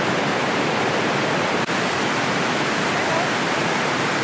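Steady rushing of the Rhine Falls, a wide, powerful river waterfall: continuous white-water noise with no change in level.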